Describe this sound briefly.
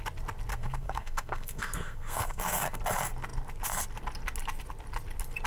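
A person eating malatang noodles.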